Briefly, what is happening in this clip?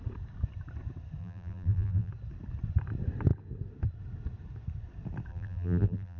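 Muffled underwater noise from a camera held under the sea.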